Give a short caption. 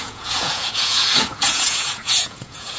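Mason's trowel scraping and scooping wet cement mortar out of a bucket and spreading it onto concrete blocks, in irregular scrapes with a few sharp knocks.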